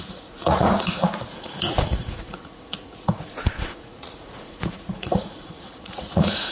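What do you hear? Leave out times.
Screwdriver working tight flathead Phillips screws out of the AZ-GTI telescope mount's encoder disc.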